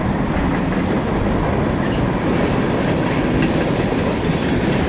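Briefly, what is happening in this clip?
Freight cars rolling past close by: a steady rumble with the clickety-clack of wheels over the rail joints.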